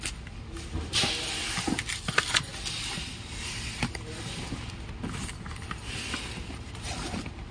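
A cardboard box being opened and handled: the flaps rustle and scrape, with a few light knocks and clicks scattered through.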